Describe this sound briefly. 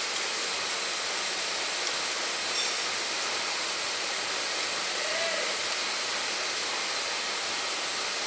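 Radial drilling machine running: a steady, even whirring hiss from its motor and gearbox.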